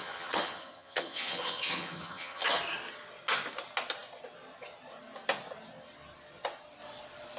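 Scattered sharp metallic clicks and taps, about nine at irregular intervals, as a wrench and hands work at the drive pulley nut of a washing machine's transmission; the loudest knock comes a little under two and a half seconds in.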